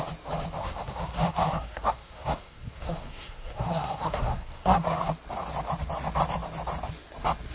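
Pencil scratching on paper in quick, irregular back-and-forth strokes as it colours in, with a few brief pauses.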